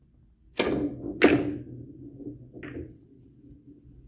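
A three-cushion billiard shot. The cue strikes the ball with a sharp click about a second in, then comes a louder click of ball hitting ball. The balls run on with a low rumble, and a lighter click of ball on ball comes near the end.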